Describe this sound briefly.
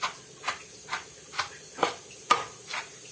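Pestle pounding chopped cucumber and onion in a stone mortar.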